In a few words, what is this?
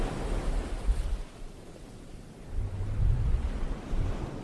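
surf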